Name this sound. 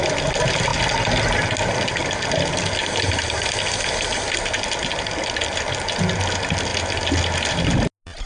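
scuba bubbles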